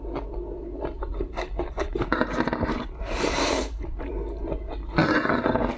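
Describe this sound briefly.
Close-up eating sounds of a mouthful of noodles.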